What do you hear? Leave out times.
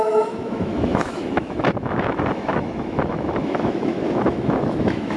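Tait 'Red Rattler' heritage electric train running close past.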